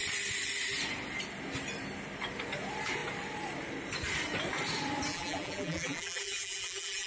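Semi-automatic double-head cutting-disc making machine running: two long hisses of compressed air, one at the start and one about seven seconds later, with mechanical clatter and knocks from the rotary mould table between them.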